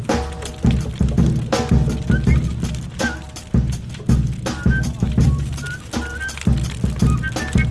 open air festival TAYBOLA: live drums + big fire
Recorded on Rode NTG-2 + Zoom H4n.
фестиваль ТАЙБОЛА: живые барабаны и большой костер, на берегу моря